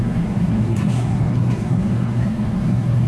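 A steady low hum, like a small machine or appliance running in the room, with a couple of faint light rustles.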